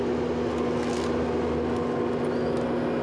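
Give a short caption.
Tracked skid steer's diesel engine running steadily at constant throttle while its hydraulic tree shear sections a downed tree trunk, with a handful of brief sharp cracks as the blade snips through the wood.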